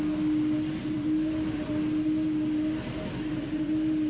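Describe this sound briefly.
Ferris FB2000 Hurricane stand-on leaf blower running at steady high speed, its engine and fan making a loud, even drone.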